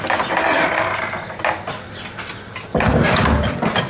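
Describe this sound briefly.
Sheets of paper rustling and being shuffled by hand on a table, with scattered small knocks and clicks.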